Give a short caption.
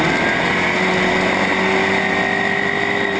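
A USMTS dirt-track modified's V8 engine, heard from inside the cockpit, running hard. Its pitch rises and falls again and again as the throttle opens on the straights and lifts for the corners.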